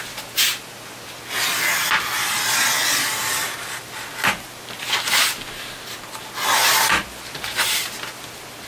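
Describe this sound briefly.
Knife drawn along a straight edge, cutting through board.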